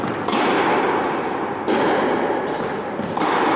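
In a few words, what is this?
tennis ball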